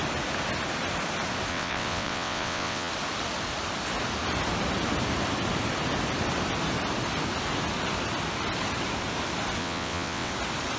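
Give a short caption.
Atlantic Ocean surf.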